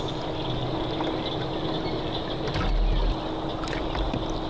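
Electric trolling motor's faint steady hum under the open noise of a small boat, with a low dull thump about three seconds in and a few light clicks near the end.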